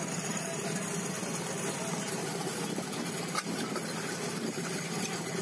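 Portable fire pump's engine running steadily at idle close by, with a single knock about two-thirds of the way through as the team works at the pump.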